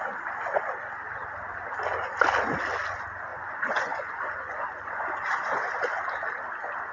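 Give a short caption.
Steady rushing of a shallow river with splashing from a dog running through the water.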